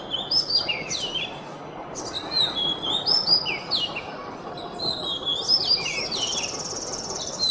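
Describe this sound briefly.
Oriental magpie-robin (kacer) singing continuously in repeated phrases of clear, varied whistled notes, with a few high buzzy trills among them, over a faint steady background hiss.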